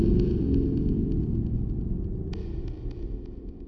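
Low humming drone of a logo-reveal soundtrack fading out slowly, with faint short high ticks over it.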